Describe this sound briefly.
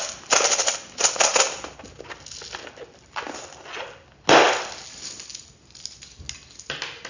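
Slime add-ins being handled in a glass baking dish: scattered clicks, clinks and rustles as small pieces are dropped and moved around.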